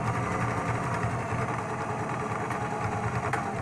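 Electric sewing machine running at a steady speed, stitching through fabric, then stopping near the end.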